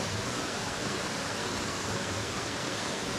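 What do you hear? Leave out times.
Steady rush of a stream cascading over bare rock.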